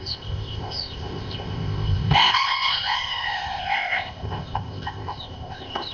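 Ornamental-breed rooster crowing once, a long call of about two seconds that starts about two seconds in and falls slightly in pitch. Chicks peep with short high chirps before and after it, over a low steady rumble.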